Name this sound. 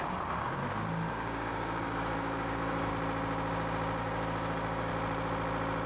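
sawmill engine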